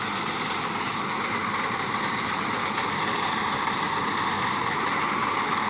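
Massey Ferguson 385 tractor's diesel engine running steadily under load, driving a front-mounted wheat reaper as it cuts standing wheat.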